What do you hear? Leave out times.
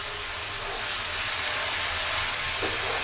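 Shredded chicken and cabbage filling sizzling in a frying pan as it is stir-fried with a wooden spatula, with scattered light knocks and scrapes of the spatula on the pan.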